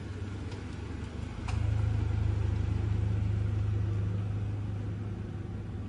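Toyota Rush SUV's engine running at low speed as it pulls slowly past and away: a low hum that gets louder about one and a half seconds in, then slowly fades. A single light click comes as it gets louder.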